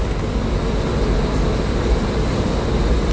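Steady low rumble with a faint hiss, unchanging throughout, with no distinct knocks or tones.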